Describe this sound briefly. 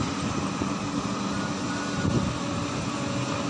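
An engine running steadily with a low hum.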